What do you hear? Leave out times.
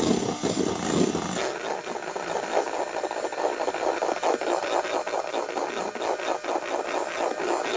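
Electric hand mixer whisking egg whites in a stainless steel bowl, the beaters rattling against the metal. Its sound shifts several times as the whites are beaten with sugar toward a stiff meringue foam.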